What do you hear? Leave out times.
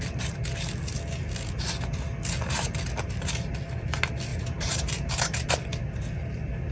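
Small paper pieces being handled on a desk: faint, scattered light clicks and rustling.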